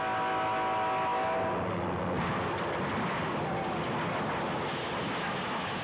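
A Burlington Northern diesel locomotive's air horn sounds a steady multi-note chord and stops about one and a half seconds in. Half a second later the locomotive hits a school bus with a sudden loud crash, followed by continuous heavy scraping and grinding noise as the wrecked bus is pushed along the track.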